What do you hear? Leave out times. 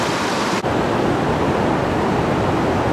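Fast mountain river rushing over boulders, a steady roar of whitewater running high with snowmelt runoff.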